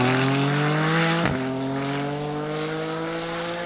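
A tuned Audi TT RS's turbocharged 2.5-litre five-cylinder and a 9FF Porsche accelerating flat out side by side. The engine note climbs in pitch and fades as the cars pull away, with gear shifts about one and a half seconds in and again near the end.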